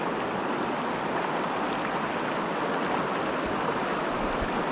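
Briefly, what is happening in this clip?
Steady rushing of a river flowing over a rocky riffle.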